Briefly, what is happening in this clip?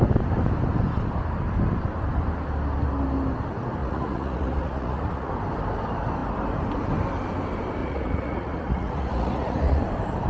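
Steady road traffic: cars driving past close by, with engine and tyre noise.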